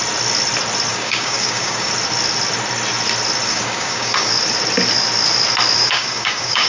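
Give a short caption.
A mallet tapping a plastic cooling fan onto the rear shaft of an electric motor.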